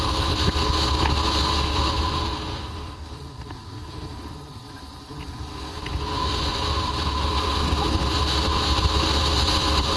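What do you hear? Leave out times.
Royal Enfield Himalayan's single-cylinder engine running under way, heard from the bike itself, rising and falling as the throttle opens and closes.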